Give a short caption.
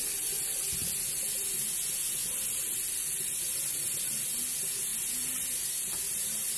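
Food frying in a pan: a steady high sizzling hiss, with a few soft knocks of utensils or handling.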